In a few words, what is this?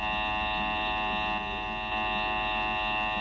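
EAS alert tone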